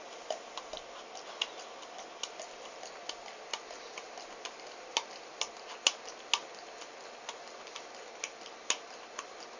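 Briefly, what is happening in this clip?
Greyhound licking out a plastic yogurt pot.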